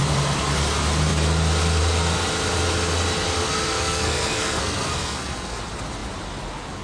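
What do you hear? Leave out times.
Exhaust note of a Subaru Impreza Anesis 2.0i-S's 2.0-litre flat-four (boxer) engine at the tailpipe, being free-revved with no load.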